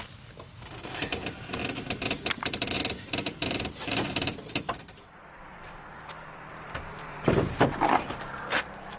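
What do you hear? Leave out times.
Tyre change: a four-way lug wrench clanking and clicking on a car's wheel nuts, and metal knocks as the steel wheel and spare are handled.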